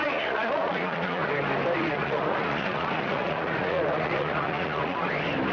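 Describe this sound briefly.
CB radio receiver on channel 28 picking up distant skip stations: garbled, hard-to-follow voices under heavy static.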